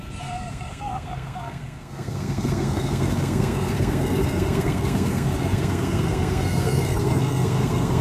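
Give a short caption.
Diesel engine of a road-rail vehicle running steadily as it pulls a Plasser & Theurer track-tamping work train along rail.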